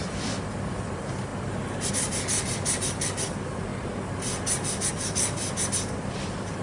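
Pen colouring in on paper: two runs of quick back-and-forth scratchy strokes, about five a second, each lasting a second and a half with a short pause between. The strokes are faint.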